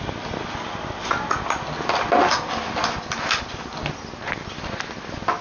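A dog chewing and pawing at a crumpled plastic bottle, the thin plastic crackling irregularly. The crackles start about half a second in, and the loudest cluster comes near the end.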